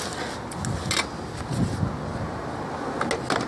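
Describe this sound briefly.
Handling noises: a few short clicks and knocks over a steady background.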